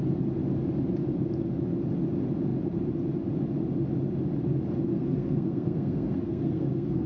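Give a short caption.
Steady cabin noise of a Boeing 737-800 in flight, heard from a rear seat: a constant low rumble from its CFM56 engines and the airflow over the fuselage.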